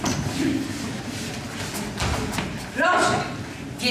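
A quiet pause on a stage in a large hall, with a few faint knocks and rustles, then a person's voice speaking briefly about three seconds in.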